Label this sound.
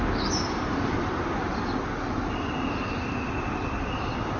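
outdoor ambience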